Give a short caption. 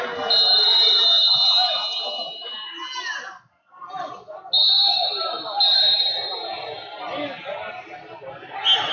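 Wrestling tournament hall with a din of voices from coaches and spectators.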